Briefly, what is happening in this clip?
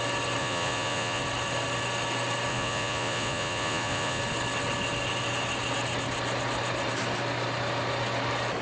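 Metal lathe running and cutting a steel ring held in its chuck, a steady motor hum under a higher whine.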